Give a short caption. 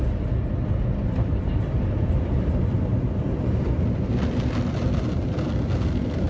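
Steady low rumble of an Airbus A330-200's jet engines and airframe, heard inside the cabin as the airliner taxis after landing.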